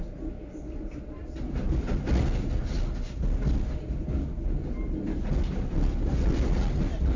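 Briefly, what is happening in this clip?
Inside an EN57 electric multiple unit running at speed: a steady low rumble of wheels on rail, with a continuous irregular clatter as the wheels cross rail joints and points.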